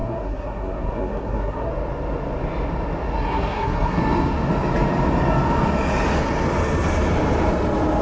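Norfolk Southern train's diesel locomotives approaching, growing louder from about three seconds in as the lead unit reaches the trackside spot near the end.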